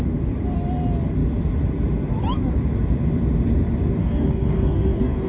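Steady cabin noise of a jet airliner rolling on the ground, with the engines and wheels giving a low, even rumble. A short rising squeak cuts through about two and a half seconds in.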